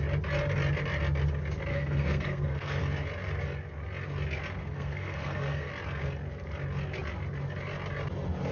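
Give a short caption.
Small electric concrete mixer running with a steady low hum, its turning drum churning sand and cement with a continuous rasping, gritty rattle. A steel shovel scrapes into sand now and then as more is loaded in.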